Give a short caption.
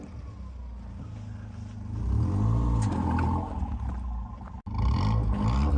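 A car engine revving up and dropping back several times in repeated surges.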